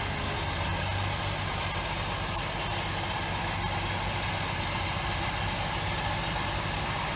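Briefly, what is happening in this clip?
A steady, idling-type engine sound with a rushing noise over it.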